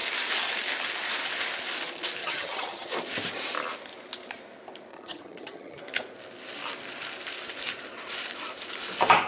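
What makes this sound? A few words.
handling noise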